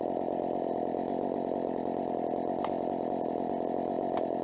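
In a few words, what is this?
chainsaw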